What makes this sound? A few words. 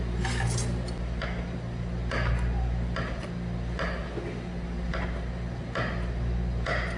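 knife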